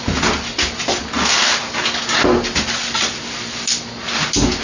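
An Onyx Collection shower base being manhandled upright into the shower alcove: a string of knocks and thumps as it bumps against the subfloor and wall framing, with a brief scrape, the loudest knock about halfway through and another thump near the end.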